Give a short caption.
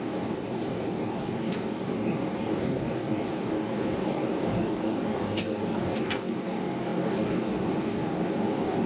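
Tram running on its rails, heard from inside behind the front window: a steady rolling rumble with a constant hum and a scattering of short, light clicks.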